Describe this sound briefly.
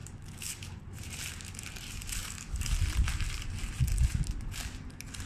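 Sheets of white wrapping paper crinkling and rustling as they are handled, folded and gathered around a flower bouquet.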